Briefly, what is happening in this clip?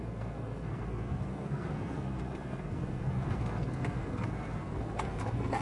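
Four-wheel-drive vehicle's engine running steadily, heard from inside the cabin as it drives a rough dirt track.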